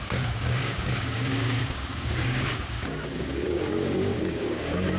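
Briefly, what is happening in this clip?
Quad bike engines running and revving as they are ridden through a shallow muddy stream, with water splashing under the tyres.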